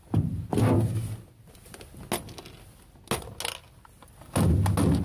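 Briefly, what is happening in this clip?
Irregular knocks, thumps and light clatter of gear being handled in a canoe, with several sharp clicks and a few heavier dull thumps.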